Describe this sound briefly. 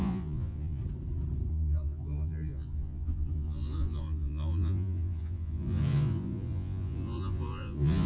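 Mercedes-Benz M113 5.0-litre V8 heard from inside the cabin, revving hard.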